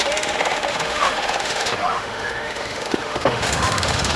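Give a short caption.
Outdoor park ambience: distant voices over a steady background noise.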